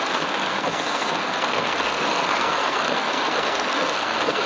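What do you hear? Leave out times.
Heavy rain pelting the car's roof and windshield, heard from inside the moving car as a steady, dense hiss.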